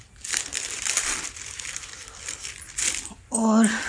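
Plastic packaging crinkling and rustling irregularly as a bag is handled inside it.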